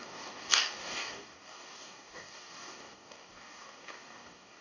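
A brief, sharp rustle about a second in, then faint scattered rustling and handling noises.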